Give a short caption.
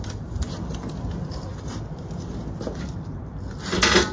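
Steel crucible lifting tongs and their chain clinking and rattling in short metallic clicks while holding a crucible full of molten copper.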